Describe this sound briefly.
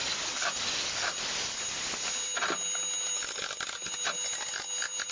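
Angle grinder with a flap disc grinding stainless steel welds.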